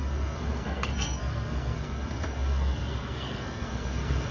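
Steady low rumble of street traffic, with a few light clinks of spoons on plates about a second in and again a little later.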